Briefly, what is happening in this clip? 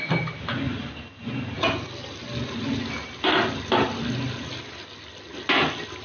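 Metal pressure cooker being opened: a few sharp clanks of the lid and pot.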